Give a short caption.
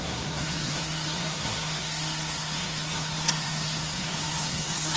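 Pressure washer running with a steady, even hum. A few sharp clicks sound over it.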